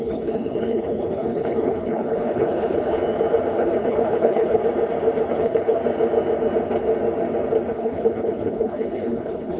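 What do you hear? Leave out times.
Front-loading washing machine running.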